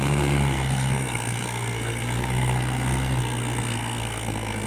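Mahindra 575 tractor's four-cylinder diesel engine running steadily under heavy load as it hauls a loaded trolley through soft dirt.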